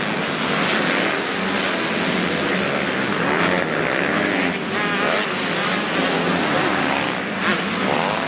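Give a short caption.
Motocross bike engines revving hard, their pitch rising and falling without a break as riders race the track and take the jumps, with more than one bike heard at once.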